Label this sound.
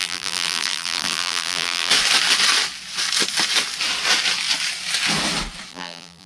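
bubble wrap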